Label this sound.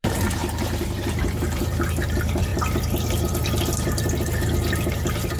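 water tap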